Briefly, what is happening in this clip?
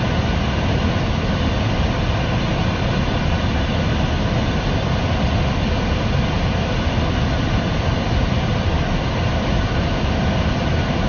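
Steady flight-deck noise of a Boeing 737-800 on approach: a constant rush of airflow and engine hum with a hiss on top.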